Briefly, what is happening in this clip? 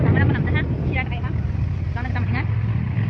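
Motorcycle engine running with a steady low hum while riding along a road, with voices talking over it.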